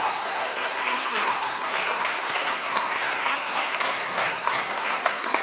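An audience applauding: many people clapping steadily together.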